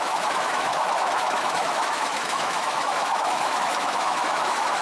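7¼-inch gauge miniature railway locomotive and train running along the track, heard from the riding car just behind: a steady, rapid mechanical clatter.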